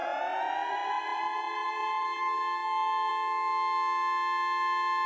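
Air raid siren wailing: its pitch climbs over the first second or so, then holds at a steady high note, with several tones sounding together.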